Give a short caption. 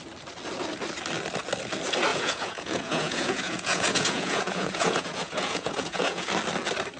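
Latex twisting balloons being handled and worked by hand.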